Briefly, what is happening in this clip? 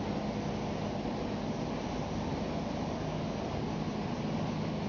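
Wide sheeter and cutter machine running, its electric motor and rollers giving a steady hum and whir as the roll of sheet material feeds out.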